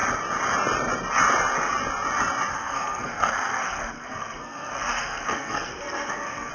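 Scuffing and rustling of clothes sliding over a tiled floor as a limp body is dragged along it by the legs, in a few uneven swells.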